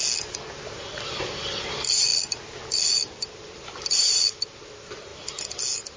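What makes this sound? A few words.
fishing reel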